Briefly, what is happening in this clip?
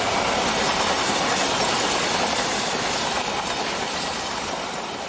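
A Class 66 diesel locomotive's two-stroke V12 engine drones as it approaches.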